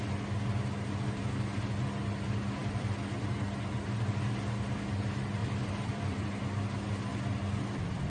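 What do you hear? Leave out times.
Steady machine hum with a low drone.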